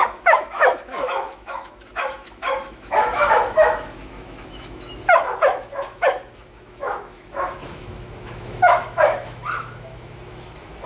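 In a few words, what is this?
dog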